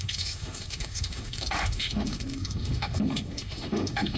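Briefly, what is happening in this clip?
Metal spoon stirring and scraping in a frying pan over an open wood fire, with irregular short clicks and knocks over a steady low rumble.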